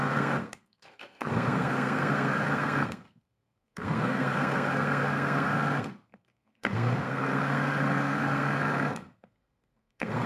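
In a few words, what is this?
blender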